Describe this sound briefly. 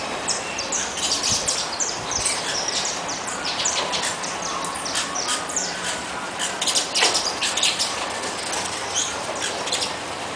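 A flock of saffron finches chirping, with many short, high calls overlapping.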